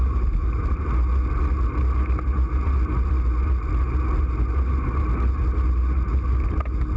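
Loud, steady wind rumble on the microphone of a handlebar camera on a bicycle moving at speed.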